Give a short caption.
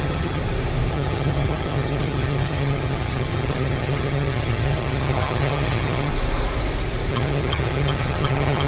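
Steady low rumble of a car's engine and road noise, heard from inside the cabin while driving slowly.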